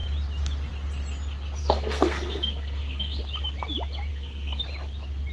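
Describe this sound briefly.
Carp being let back into the lake at the bank.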